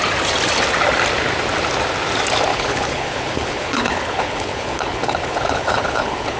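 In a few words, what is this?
pouring water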